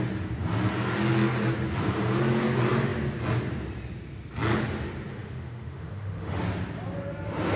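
Monster truck engine revving hard and held at high revs, dropping off about four seconds in. A sudden sharp burst follows, then the engine builds again.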